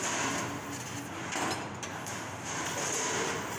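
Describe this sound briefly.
Laser cutting machine cutting a decorative pattern in steel sheet: hissing rushes of cutting and assist gas that start sharply and die back several times as the head pierces and traces each shape.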